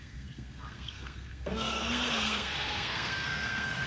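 Electric radio-controlled jet-drive speedboat, running on a 6S LiPo, passing at speed: a hissing rush of water spray and jet wash comes in suddenly about one and a half seconds in, with a faint high motor whine over it.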